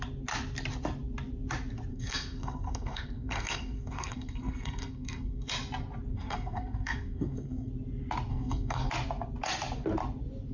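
An AR-15-style rifle chambered in .350 Legend is being worked by hand: a run of sharp, irregular metallic clicks and clacks from the action, magazine and charging handle as a round that hung up on feeding is cleared. The hang-up is the rifle's ongoing failure to feed.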